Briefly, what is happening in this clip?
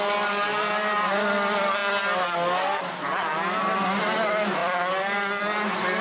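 Racing car engines revving hard as the cars pass, their pitch climbing and dropping again and again as they accelerate and lift off.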